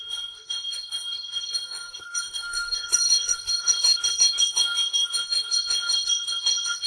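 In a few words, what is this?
bell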